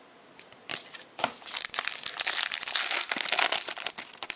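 Trading card pack wrapper crinkling and tearing as it is ripped open by hand, a dense crackle that starts after about a second of quiet and runs until just before the end.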